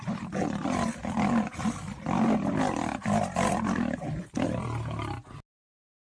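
A lion and a tiger roaring as they fight: a loud, rough, unbroken din with brief dips. It cuts off suddenly about five and a half seconds in.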